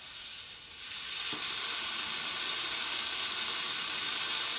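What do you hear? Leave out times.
Bengal hand torch (red-flame firework flare) being lit, with a few clicks and sputters.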